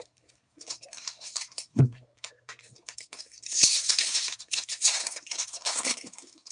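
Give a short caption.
Foil trading-card pack wrapper being torn open and crumpled by hand.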